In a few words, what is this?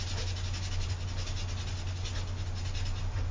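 marker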